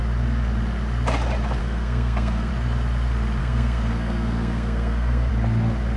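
Yanmar Vio17 mini excavator's diesel engine running steadily under working load, with a sharp knock about one and a half seconds in and another near the end.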